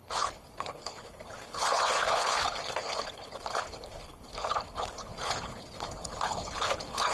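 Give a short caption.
Kayak paddle strokes splashing, with water trickling and lapping close to the microphone, sped up threefold so the splashes come quick and irregular.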